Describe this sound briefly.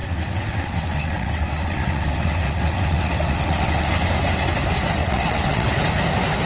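WDM3A ALCO locomotive's 16-cylinder diesel chugging as it hauls a long passenger train past, with the coaches' wheels clattering over the rails.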